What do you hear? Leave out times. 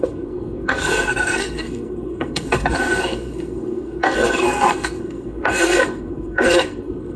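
Knife blade scraping chopped herbs and garlic off a wooden cutting board into a pot.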